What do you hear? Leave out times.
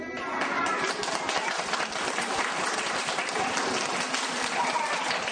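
An audience of young children clapping steadily.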